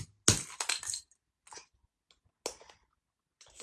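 A small plastic toy egg capsule being prised and squeezed open by hand: several sharp plastic clicks and cracks, most in the first second, then a few scattered ones.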